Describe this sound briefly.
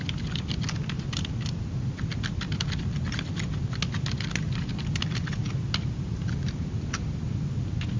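Computer keyboard typing in quick, irregular keystrokes, over a steady low hum.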